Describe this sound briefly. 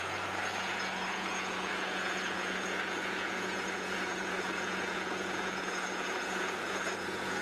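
Truck-mounted borewell drilling rig running steadily while drilling, its engine drone mixed with the rush and splash of muddy water and cuttings blown out of the bore.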